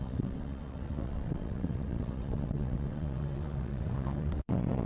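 Fast ferry's engines running with a steady low rumble, wind buffeting the microphone. A brief dropout near the end, after which the engine hum comes in louder and steadier.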